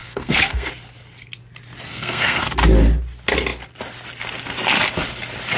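Brown kraft paper and packing tape crinkling and tearing as a long wrapped parcel is handled and unwrapped inside a cardboard box, with one dull thump about three seconds in.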